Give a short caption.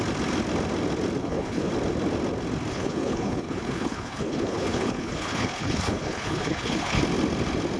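Ford 8730 Powershift tractor's six-cylinder diesel engine running steadily under load while pulling a reversible plough through the ground.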